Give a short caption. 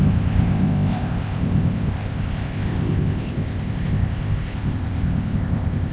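Motor vehicle on the move: steady engine and road rumble, heavy in the low end.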